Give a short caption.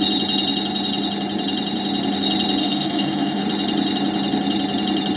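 Homemade tool-and-cutter grinder running steadily with its cup grinding wheel spinning, a constant whine made of several steady tones over a low hiss.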